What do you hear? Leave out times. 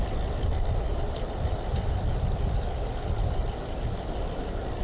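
Wind buffeting an action camera's microphone during a bicycle ride, a steady low rumble, with the hum of bicycle tyres rolling on asphalt.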